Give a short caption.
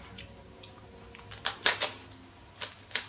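Hard crispbread crunching as it is bitten and chewed.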